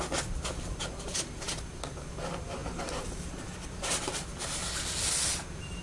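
Cardboard packaging and wooden colored pencils in their box being handled: a run of light clicks and taps, then, about three and a half seconds in, a longer scraping rustle as a cardboard layer is slid out of the box.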